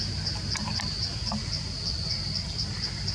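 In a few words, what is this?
insect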